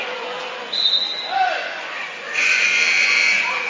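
Basketball gym: crowd voices and the ball bouncing on the hardwood, with a short shrill referee's whistle about a second in, then a louder, longer whistle blast near the end as the official stops play.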